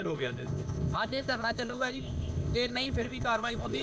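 A man speaking in the street over a steady low rumble of traffic.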